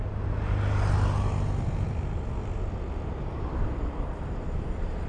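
Honda Beat scooter's small single-cylinder engine running under way, with road and wind noise at the helmet mic. Other traffic swells past about a second in.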